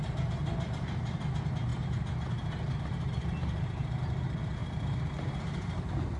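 Engine of the construction machinery running steadily, a low even hum with a fast regular pulse, while it drives the material hoist carrying concrete to the roof.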